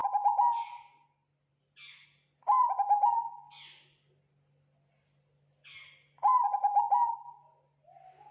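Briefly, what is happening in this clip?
Zebra dove (perkutut) cooing.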